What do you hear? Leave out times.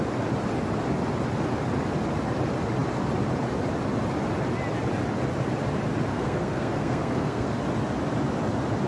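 Fast mountain stream rushing over boulders: a steady, unbroken noise of white water.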